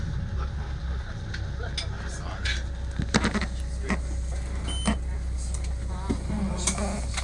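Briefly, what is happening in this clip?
A tour boat's engine running with a steady low rumble, with voices faintly in the background and a few light knocks.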